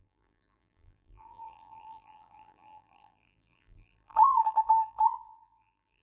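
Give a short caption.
Caged zebra dove (perkutut) cooing.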